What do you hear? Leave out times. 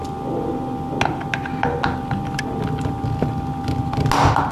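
Irregular clicks, knocks and small cracks of a steel pocketknife blade prying at the seam of a small plastic motion-sensor case.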